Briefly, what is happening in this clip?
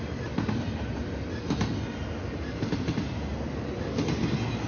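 Freight train cars rolling past at about 37 mph.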